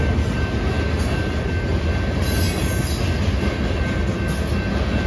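Fast-moving freight train of covered hopper cars rolling past, a loud steady rumble of steel wheels on the rails with a thin steady high tone over it.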